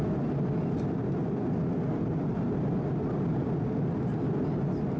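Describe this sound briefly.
Steady cabin noise inside an Airbus A330-200 airliner in cruise: the even rush of engines and airflow through the fuselage.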